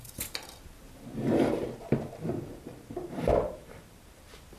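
Swivel screen of an AVEL AVS1205MPP headrest monitor being turned by hand from portrait to landscape: soft rubbing and handling of the plastic housing, a click about two seconds in, and a thump about three and a half seconds in as the screen comes round.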